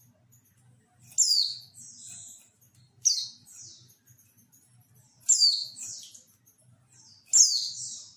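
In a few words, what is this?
white-eye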